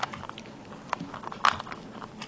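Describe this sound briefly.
Baby macaque crunching and chewing candy, with irregular clicks and rattles as it handles a plastic toy plane filled with sweets.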